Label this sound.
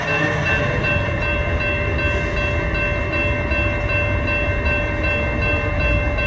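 train horn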